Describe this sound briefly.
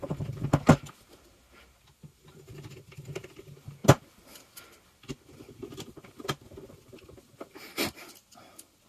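Small screws being driven back into an airsoft AK's receiver with a hand screwdriver: scattered light clicks, taps and scraping of metal on the rifle body.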